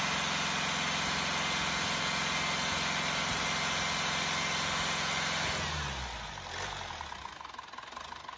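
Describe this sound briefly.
Deutz F4L912 air-cooled four-cylinder diesel engine being turned over on its starter with a compression gauge fitted to a cylinder.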